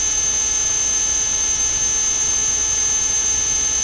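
Steady low electrical hum, with faint high steady tones above it and no other sound.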